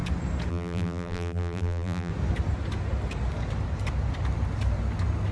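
Steady low rumble of wind and street traffic on a moving phone microphone, with scattered light clicks and knocks from jogging.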